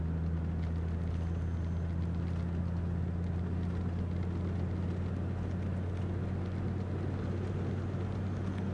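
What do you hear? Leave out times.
1990 Mercedes-Benz 300D 2.5's five-cylinder turbodiesel engine, heard from inside the cabin, running at a steady speed with road noise underneath. The engine is warmed up and runs smoothly.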